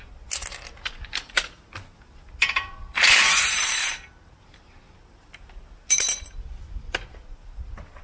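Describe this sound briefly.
Hand tools and metal brake parts being handled: a scattered series of light clicks, taps and clinks.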